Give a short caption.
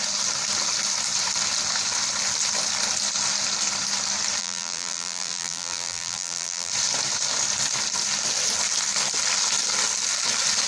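Chopped okra frying in hot oil in a kadai.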